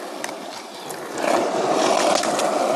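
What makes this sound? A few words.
skateboard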